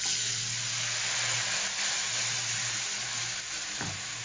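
Half a glass of water poured into a pan of hot sesame oil and fried spice paste sets off a loud sizzle. The sizzle starts suddenly and slowly eases off as the mixture bubbles under a wooden spatula, with a single knock about four seconds in.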